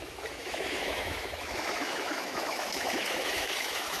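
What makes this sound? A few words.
waves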